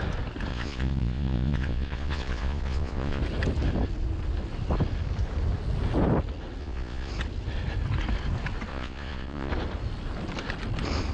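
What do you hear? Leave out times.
Steady wind rumble on the microphone of a mountain bike riding downhill, with frequent sharp rattles and knocks as the bike runs over rough trail.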